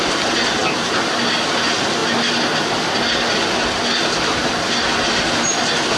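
Bucket-elevator unloader running with its buckets in a barge's bulk cargo: a steady mechanical clatter with a regular clank a little under once a second, over a low steady hum.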